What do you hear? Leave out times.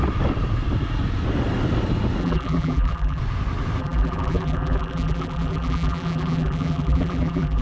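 Motorcycle engine running steadily at low revs while the bike is ridden along a dirt trail.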